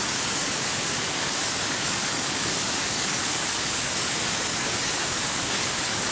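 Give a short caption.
Small waterfall cascading over boulders into a rock pool: a steady, unbroken rush of falling water with a strong hiss.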